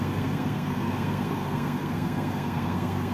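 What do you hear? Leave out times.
JCB backhoe loader's diesel engine running steadily.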